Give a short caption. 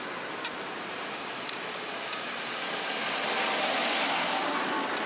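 A procession of large farm tractors, John Deeres among them, with cars, driving past one after another; engine and tyre noise swells and fades with each pass.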